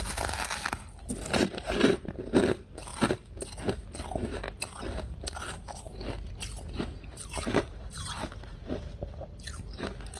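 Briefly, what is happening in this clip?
Close-miked biting and chewing of soft, snow-like freezer frost.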